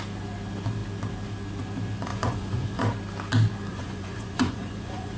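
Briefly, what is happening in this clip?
Metal fork clicking against a glass bowl as salad is speared, about eight sharp, irregular clicks, over a steady low hum.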